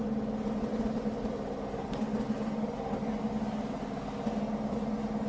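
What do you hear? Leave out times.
A steady mechanical hum from a running motor, holding one low tone and a higher one without change.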